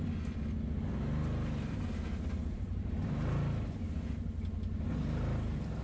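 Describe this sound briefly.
The 2021 Can-Am Maverick Sport's 100 hp Rotax V-twin engine running under load at low speed. The revs rise and fall again and again as the throttle is worked.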